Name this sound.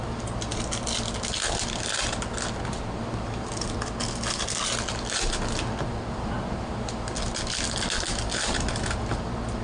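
plastic wrapper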